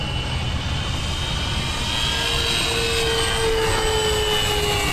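Twin electric motors and propellers of a Dynam P-61 Black Widow RC model plane whining in flight, growing louder about halfway in as it passes, the pitch sliding slightly down, over a low rumble.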